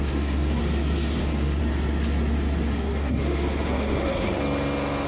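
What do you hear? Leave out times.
Electric buffing-wheel motor running steadily while a sword's steel blade and guard are polished against the wheel.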